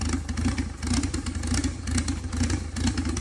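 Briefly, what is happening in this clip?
Car engine running loudly.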